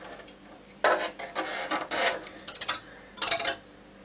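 Thin-walled vase-mode 3D-printed plastic shell crackling and creaking as it is gripped, crushed and pulled apart by hand, in irregular bursts with sharp clicks, a longer stretch followed by a short burst near the end.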